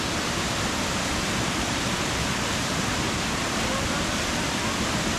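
Small waterfall pouring over a rock ledge into a pool close by: a steady, even rush of falling water.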